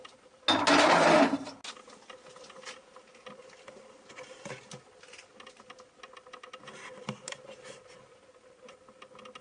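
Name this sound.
clatter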